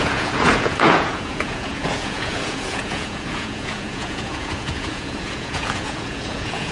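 Paper towel rustling and crinkling as it is folded over strips of cooked bacon and pressed down to blot the grease, loudest about half a second in, over a steady background hiss.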